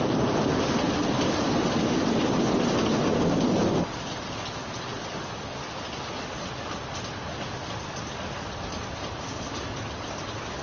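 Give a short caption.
Thunder rumbling over a steady hiss of rain.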